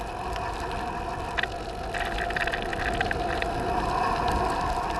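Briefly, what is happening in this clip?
Mountain bike rolling fast downhill on a dirt road: tyre rumble and wind rush on the helmet camera's microphone, with a steady hum and frequent sharp clicks and rattles from gravel and the bike. It grows louder as the speed builds.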